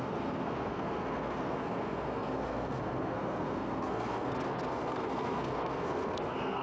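Steady rushing roar with a faint low hum, the blower of an air-supported tennis dome running. A few faint clicks come about three and a half to five and a half seconds in.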